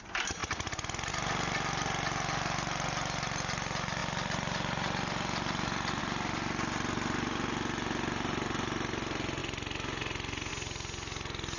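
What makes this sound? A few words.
diesel engine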